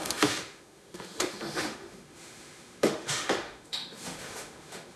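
Plastic storage tote being handled and its lid opened: a few scattered knocks and scrapes of plastic.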